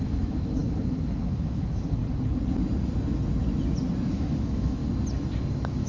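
Short, high bird chirps every second or so over a steady low outdoor background, and one sharp click near the end: a putter striking a golf ball.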